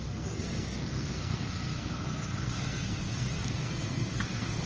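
Steady outdoor background noise: a low rumble under an even hiss, with two faint short high chirps in the first half.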